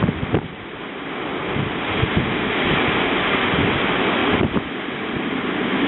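Storm wind and rain in a post-tropical storm: a dense rushing noise that rises and falls with the gusts, the wind buffeting the microphone in low thumps.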